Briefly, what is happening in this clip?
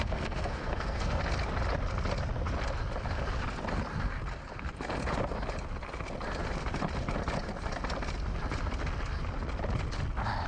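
Mountain bike riding fast down a dirt and gravel trail, heard from a bike- or rider-mounted camera: wind buffeting the microphone, tyres crunching over dirt and stones, and rattles and knocks from the bike over bumps.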